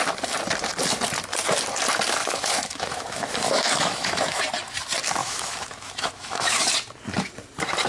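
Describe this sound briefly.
Clear plastic shrink wrap crinkling and crackling as it is torn and pulled off a cardboard retail box.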